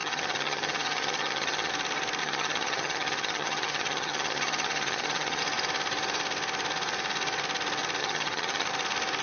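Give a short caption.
Steady machine-like whirring with a constant high hum over hiss, unchanging in level and pitch.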